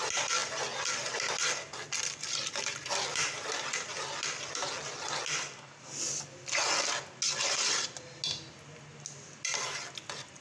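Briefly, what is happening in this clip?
A long metal spoon stirring and scraping semolina halwa around a metal cooking pot on the stove, with frequent sharp clicks of the spoon against the pot.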